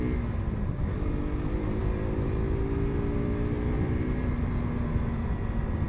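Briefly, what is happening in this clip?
KTM RC 200's single-cylinder engine pulling up through the revs.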